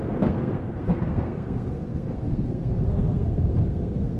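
Thunderstorm: a continuous low rumble of thunder over rain.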